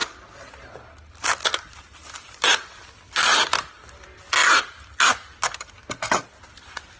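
Packing tape pulled off a hand tape dispenser, about ten short, sharp tearing rips of varying length, irregularly spaced, as a parcel is taped up.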